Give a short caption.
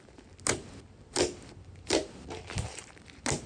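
Hands kneading and squeezing a large mass of thick slime, with soft crackling and sharp pops as trapped air bursts.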